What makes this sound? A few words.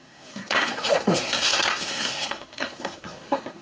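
paper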